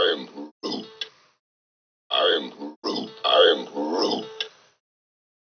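A person's voice making short vocal sounds that are not clear words, in two bursts: one at the start and a longer one from a little after two seconds in until about five seconds.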